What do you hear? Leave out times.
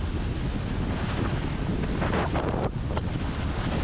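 Wind buffeting the microphone of a camera carried by a skier on the move, a steady low rumble, with repeated bursts of skis hissing and scraping over snow as they turn.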